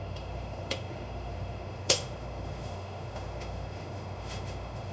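Low steady kitchen hum with a light click about a second in and a sharper click or knock about two seconds in: a bottle being handled, capped and set down on the counter.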